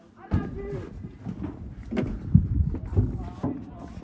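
Voices of players and spectators calling out across an outdoor football pitch, with a few sharp thuds about halfway through.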